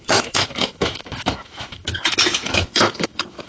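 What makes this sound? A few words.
table saw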